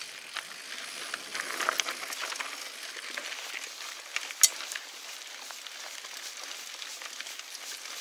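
Mountain bike rolling over a dirt and gravel trail: tyres crunching on the loose surface, with many small clicks and rattles from the bike and one sharp click about four and a half seconds in.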